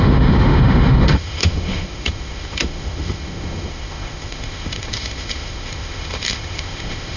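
Car cabin road noise from driving, cut off suddenly after about a second and a half. It gives way to a quieter steady hiss with a few sharp clicks, three close together and one later, as hands handle a baitcasting rod, reel and crankbait lure.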